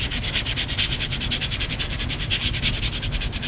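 Blender pen scrubbing back and forth on textured watercolor paper, a steady scratchy rubbing in quick, even strokes, as it blends watercolor-pencil color into the paper.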